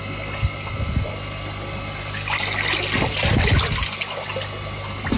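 Water sloshing and trickling as fish eggs are scooped from a tank with a hand net and poured off, loudest about two and a half to three and a half seconds in, with a couple of dull thuds, over a steady low hum.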